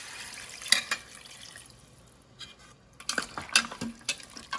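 Water poured from a bowl into a stainless-steel Instant Pot inner pot over pasta and masala, splashing for about two seconds and then tailing off. It is followed by a few sharp clinks of a metal ladle against the pot as the contents are stirred.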